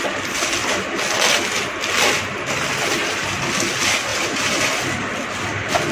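Soft rustles and light clicks, a handful of them, over a steady background hiss: a jewellery set and its packaging being handled.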